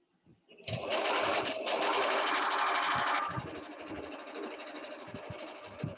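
Electric sewing machine stitching. It starts about a second in, runs loudly for a couple of seconds, then continues more softly and stops near the end.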